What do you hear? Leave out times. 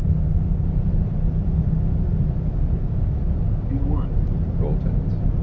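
Cockpit noise of an Airbus A220 on its takeoff roll: a loud, steady low rumble of the engines at takeoff thrust and the wheels running on the runway.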